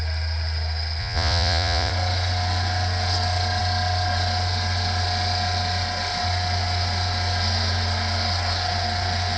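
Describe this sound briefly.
John Deere 1445 front-mount mower's three-cylinder diesel engine running steadily, with a strong low hum.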